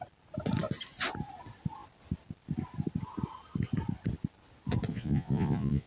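A bird's short, high, downward-sliding call note repeated about every half second to second, with two louder high calls about half a second in. Faint irregular crunches run under it, like footsteps on frozen snow.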